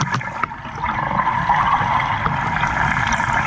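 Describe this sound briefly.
Muffled underwater noise picked up through a dive camera's housing: a steady low rumble and hiss from scuba divers' exhaled regulator bubbles.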